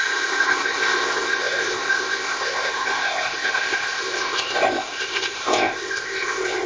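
A steady hum made of several held tones, with two sharp metallic clinks about a second apart near the middle as replacement tooth pockets are handled on the stump grinder's steel cutter wheel.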